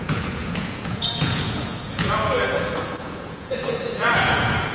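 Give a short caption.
Basketball game in a gymnasium: the ball bouncing on the hardwood court amid players' and spectators' shouts, echoing in the large hall.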